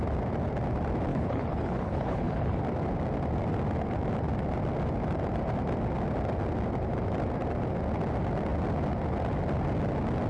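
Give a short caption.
Cessna 172's piston engine and propeller running steadily at cruise power, a loud constant noise with wind rush, heard from inside the cabin.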